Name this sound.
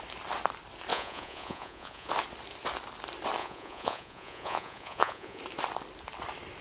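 footsteps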